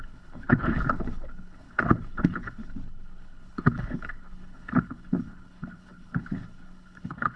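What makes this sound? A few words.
water lapping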